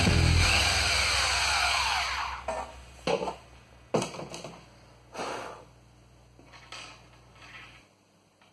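Power drill driving a screw into a router table top, its motor whining for about two and a half seconds before it stops. A few light knocks and clicks follow as the drill is set aside and loose screws are handled on the table top.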